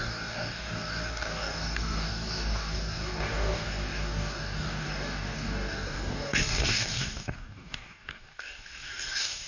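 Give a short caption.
Zipline trolley running down a steel cable, with a steady whine from its pulleys that slowly falls in pitch as the ride slows, over heavy wind rumble on the microphone.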